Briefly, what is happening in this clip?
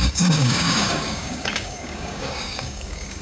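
Crickets chirping in short, evenly repeated high chirps as night ambience.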